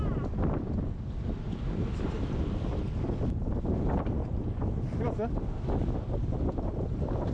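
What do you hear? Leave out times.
Wind buffeting the microphone aboard a boat at sea, a steady low rumble with the wash of choppy water.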